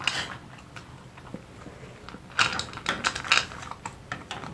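Toy poodle eating from a bowl in a wire crate: faint, irregular clicks and crunches of its food. A cluster of louder clicks comes a little past halfway, as the metal crate door is closed and latched.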